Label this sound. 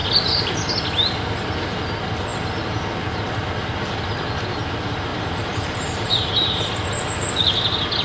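birds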